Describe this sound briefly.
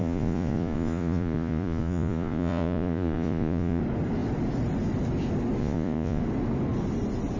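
NJ Transit commuter train of Comet coaches pulled by an ALP-46A electric locomotive rolling past as it departs. Its wheels rumble steadily on the rails, with scattered clicks.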